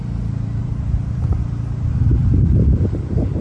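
Supercharged Dodge Charger V8 idling with a steady low hum. About two seconds in, a louder, uneven low rumble takes over.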